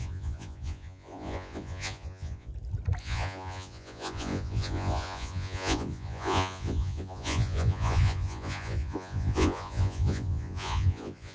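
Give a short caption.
Fishing net being hauled by hand over the side of a small outrigger canoe: irregular rustles, drips and small splashes over a low, uneven rumble of wind on the microphone.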